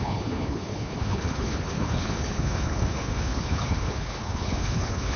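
Outdoor park ambience: a steady hiss with a faint high-pitched band running through it, and a few faint, brief high chirps.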